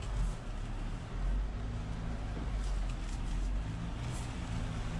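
2020 Mahindra Thar SUV's engine running at a low, steady note as it drives through deep mud.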